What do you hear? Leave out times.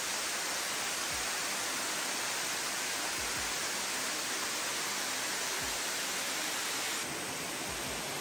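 Jermuk waterfall and the river below it, water rushing steadily.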